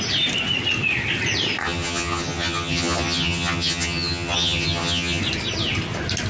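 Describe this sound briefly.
Small birds chirping on and off throughout, many short falling chirps, with scattered light clicks and taps of fingers against steel plates as food is eaten by hand.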